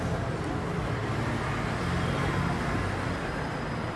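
Steady low engine hum and road traffic noise.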